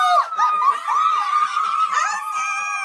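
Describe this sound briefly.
Several young girls squealing and laughing with excitement, high overlapping shrieks that slide up and down in pitch.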